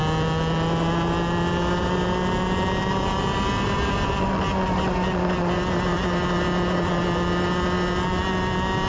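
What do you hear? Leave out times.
Single-cylinder 125cc two-stroke TaG kart engine under full throttle.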